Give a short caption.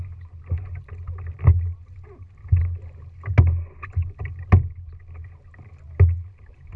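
Tandem plastic kayak being paddled.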